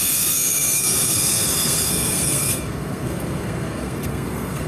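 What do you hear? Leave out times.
EF65 electric locomotive hauling a freight train rolls slowly into the platform with a steady low rumble.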